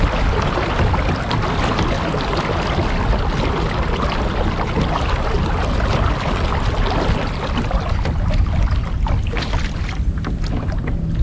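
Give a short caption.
Small waves lapping against a kayak hull.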